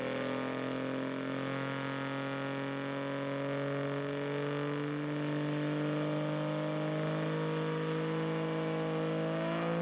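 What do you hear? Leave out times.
Hot rod diesel 4x4 pulling truck's engine running hard under load down a pull track.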